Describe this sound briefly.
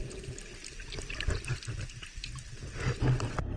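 Underwater sound picked up by a snorkeler's camera: a muffled low rumble of moving water with scattered small clicks and crackles.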